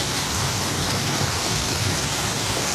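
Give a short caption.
Falling water: a steady, high-pitched hiss with no breaks or distinct events.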